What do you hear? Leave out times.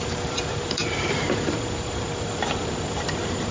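Small metal parts of an outboard water pump being handled on the lower unit.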